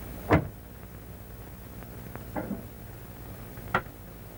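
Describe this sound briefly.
Steady hiss and low hum of an old optical film soundtrack, broken by a handful of short, scattered knocks and taps.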